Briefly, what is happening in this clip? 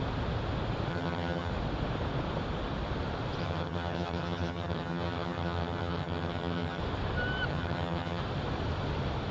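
Steady rushing of wind through the pine trees and over the outdoor microphone, with a low rumble underneath.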